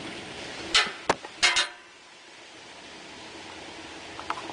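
Steel wrench clinking against metal at a garden tractor's oil drain fitting while the drain plug is being worked loose: a few sharp clinks between one and two seconds in, then small ticks near the end.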